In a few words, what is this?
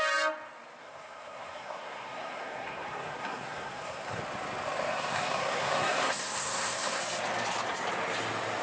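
truck horn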